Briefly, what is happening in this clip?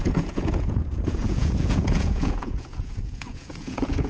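Wind buffeting the microphone, with rustling, knocking and scraping as hands handle ice and a plastic bag in a boat's fish cooler.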